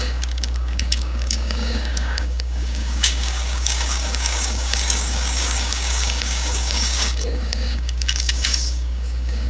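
Coloured pencils being sharpened in a pencil sharpener: a faint scraping grind from about two and a half seconds in until about seven seconds, with scattered small clicks and taps around it.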